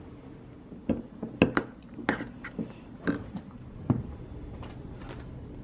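Tableware clinking and knocking, a metal spoon against ceramic bowls: a quick run of about eight sharp clinks over a couple of seconds, the loudest in the middle, over a low steady hum.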